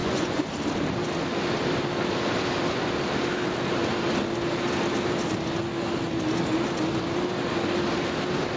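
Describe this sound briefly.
Electric motor and propeller of a Sky Surfer/Bixler-type foam RC plane running in flight, a steady hum under loud wind rush on the onboard microphone. The hum wavers and drops out briefly a few times.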